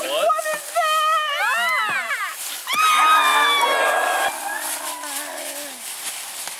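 Several people screaming in high, gliding shrieks, the loudest about two and a half seconds in, then fading into the rustle of feet running through dry fallen leaves.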